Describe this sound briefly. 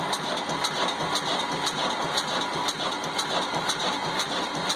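Old stationary diesel engine of the Ruston Hornsby type, running steadily at idle with an even mechanical rhythm.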